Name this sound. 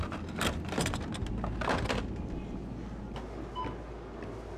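knocks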